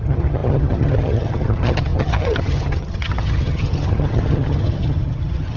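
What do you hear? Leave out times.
Wind buffeting the microphone of a moving Onewheel ride on a dirt forest trail: a heavy, steady low rumble that begins suddenly, with scattered sharp clicks and snaps from sticks and debris under the board.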